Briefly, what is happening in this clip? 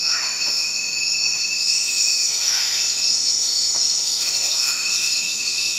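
Rainforest insect chorus trilling steadily: a shrill, pulsing high band over a steadier, lower whine. A few faint short calls sit underneath, and there is a single sharp click late on.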